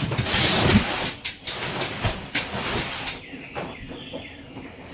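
A folded rooftop tent being shifted across a concrete driveway: a scraping rush for about a second, then a few knocks as it is moved. In the quieter last part, birds chirp.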